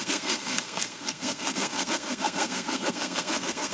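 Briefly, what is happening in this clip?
Hand saw cutting through a log from a fallen tree in steady, rapid back-and-forth strokes.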